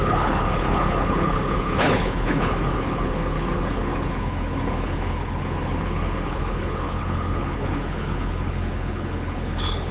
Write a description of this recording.
Small village, Traffic Sound, Sound Construction, Zoom H2n MS+XY